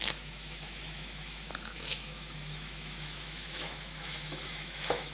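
Wooden spatula stirring diced carrots and fresh curry leaves in a hot metal kadai over a low, steady sizzle, with a few sharp scrapes and knocks of the spatula against the pan.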